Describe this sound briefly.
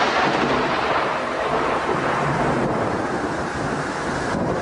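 Steady noise of a rainstorm.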